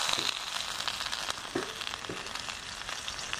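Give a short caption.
Yellowtail fillet frying in oil in a skillet over a wood fire.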